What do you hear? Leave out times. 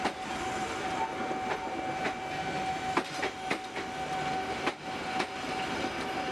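Passenger train coaches passing at close range, the wheels clattering and knocking over the rail joints. A steady high warning tone from the level crossing sounds all the while.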